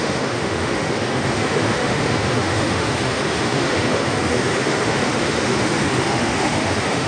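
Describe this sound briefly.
Waterfall's whitewater rushing over rock ledges: a loud, steady rush of water.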